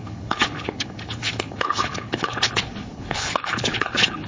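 Pickleball rally: paddles striking the hollow plastic ball back and forth in a series of sharp pops, about half a dozen hard hits spaced roughly half a second to a second apart, with lighter taps and shoe scuffs on the hard court in between.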